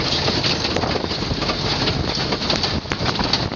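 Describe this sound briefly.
Off-road 4x4 driving over a rough, rocky dirt track: the engine runs steadily under load, the body gives frequent sharp knocks and rattles over the bumps, and wind buffets the microphone.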